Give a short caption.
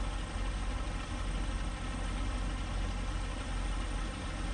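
Semi-truck's diesel engine idling steadily, heard from inside the cab.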